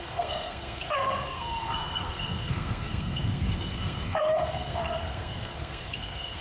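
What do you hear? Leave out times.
Beagle pack baying on a running trail.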